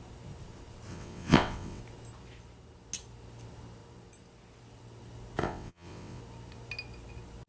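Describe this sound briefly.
Kitchen handling sounds.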